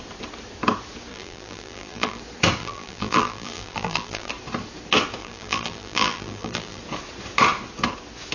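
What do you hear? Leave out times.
Irregular sharp clicks and knocks of a plastic old-work electrical box being handled and worked into a drywall cutout, to seat it snug in the wall.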